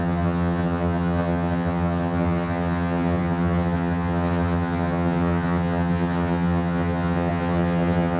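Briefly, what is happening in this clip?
A mountain stream rushing over rocks: a steady, unbroken wash of water noise.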